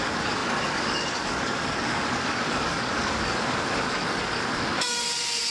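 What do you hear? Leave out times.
Steam-powered circular sawmill running.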